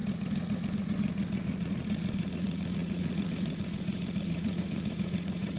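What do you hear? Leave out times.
Saito three-cylinder four-stroke radial engine on a 1/5 scale model aircraft, idling steadily with its propeller turning.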